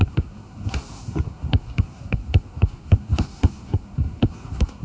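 Stylus tip tapping and clicking on a tablet's glass screen during handwriting: quick, uneven taps, several a second, over a steady low hum.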